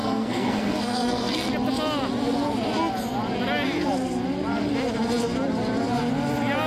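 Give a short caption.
Engines of several VW Beetle-based autocross cars running on a dirt track, their revs rising and falling over one another.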